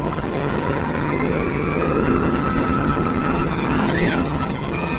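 Stark Varg electric dirt bike's motor whining while riding, its pitch rising with speed and briefly rising and falling about three and a half seconds in, over wind on the microphone and tyres on gravel and dirt.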